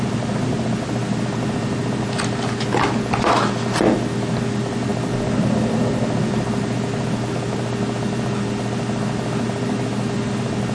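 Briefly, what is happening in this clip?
Clear plastic blister pack being handled and turned over.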